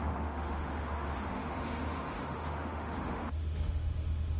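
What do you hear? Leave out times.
Road traffic noise as a double-decker bus pulls up to the stop.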